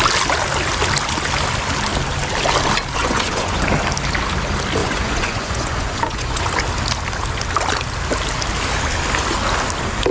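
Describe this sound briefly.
Wind buffeting the microphone over sloshing and splashing sea water.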